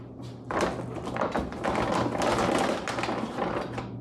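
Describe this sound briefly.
Plastic pouches rustling and crinkling, with scattered light knocks and shuffles as bags are handled and set on pantry shelves, over a faint steady low hum.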